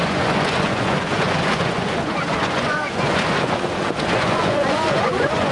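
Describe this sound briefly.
Storm wind and heavy rain on a hut's cloth covering.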